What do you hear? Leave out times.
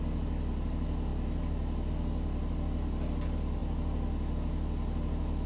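Steady low mechanical hum made of several steady tones, strongest in the low range, unchanging in level.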